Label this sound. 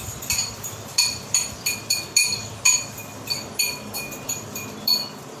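bowl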